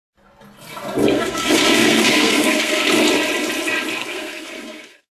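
Rushing water sound that swells over about a second, slowly fades, and is cut off abruptly.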